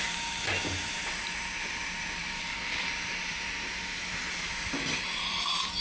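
Steady hiss with a sharp click about a second in, then a quick cluster of metallic clicks near the end as dental extraction forceps grip the remaining root of a lower premolar.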